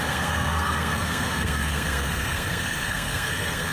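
Steady background hiss with a low hum underneath: room tone and recording noise, with no page handling.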